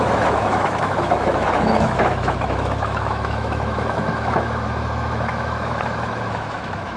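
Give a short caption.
Massey Ferguson tractor's diesel engine running steadily as its hydraulic tipping trolley raises, with a dense clatter of bricks sliding and tumbling off the tipped bed.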